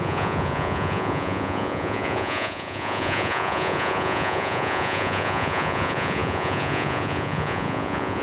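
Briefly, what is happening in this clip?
Heavy demolition machinery running with a steady low engine hum while broken concrete, brick and metal clatter and fall from a building being torn apart.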